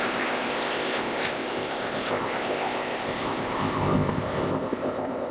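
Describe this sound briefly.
A freight train of covered hopper wagons rolling past with a steady clatter of wheels on rail.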